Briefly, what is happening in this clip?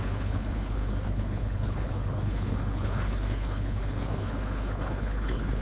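Boat engine running with a steady low hum, over wind and water noise.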